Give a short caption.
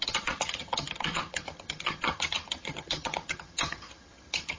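Typing on a KBDfans Tofu 65% aluminium keyboard with lubed Aliaz 60g silent tactile switches, an aluminium plate and Cherry-profile PBT keycaps.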